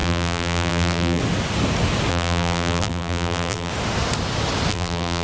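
Strong wind buffeting the microphone: a loud, steady, deep rush of noise, with a few light ticks in the second half.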